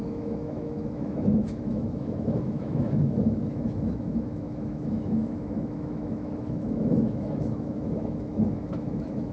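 Cabin noise inside an LNER Azuma Class 801 electric train at speed: a steady low rumble of wheels on rail under a constant hum, swelling louder a few times as it runs over the track.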